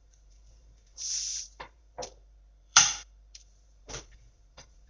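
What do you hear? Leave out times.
Handling sounds on a desk: scattered sharp clicks and knocks.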